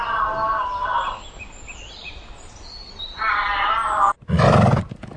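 A wavering, pitched animal call, heard twice. Then, after an abrupt cut about four and a half seconds in, a horse neighs loudly.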